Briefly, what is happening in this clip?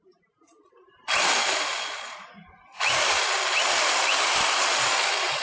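Ryu RRH 32 rotary hammer run in the air, away from the wall, in two bursts.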